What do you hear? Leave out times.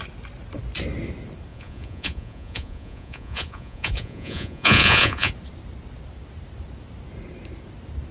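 Small magnetic ferrite pebbles clicking and clacking against each other as they are handled, picked up in clusters and snapped together. Short rattling bursts of clicks come at irregular intervals, with single clicks between.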